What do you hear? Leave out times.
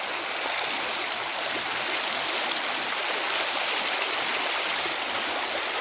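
Storm floodwater rushing steadily down a stone-walled ravine channel, a steady hiss of fast, shallow, muddy water that swells and eases slightly.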